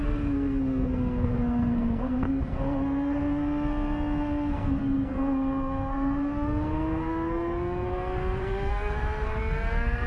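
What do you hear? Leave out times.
Yamaha YZF-R6 inline-four engine running at high revs while cornering.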